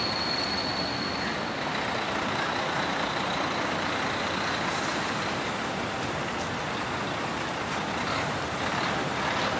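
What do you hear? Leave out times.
Steady road traffic noise from vehicles running along a city street.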